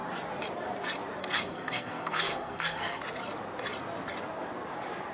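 Short, irregular rustles and scrapes of hands handling food close to the microphone, over a steady background murmur.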